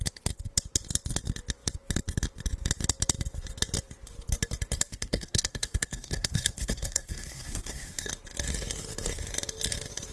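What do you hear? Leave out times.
ASMR tapping: rapid fingertip taps directly on a Blue Yeti microphone's mesh grille, loud with a heavy low thud. After two brief cuts come lighter, brighter rapid taps on a faceted, diamond-patterned clear cup, with a faint ring.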